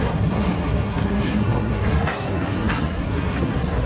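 Freight train wagons rolling past, a steady rumble with repeated clicks of the wheels over the rail joints.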